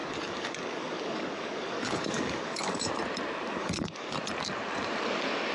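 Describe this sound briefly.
Creek water running steadily under the handling of a small trout in a landing net.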